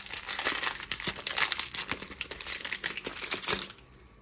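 Plastic packaging crinkling and rustling as it is handled, a dense run of rapid crackles that stops near the end.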